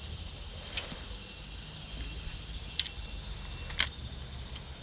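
A few sharp clicks from a spinning rod and reel being handled, three of them spaced out, the loudest about four seconds in.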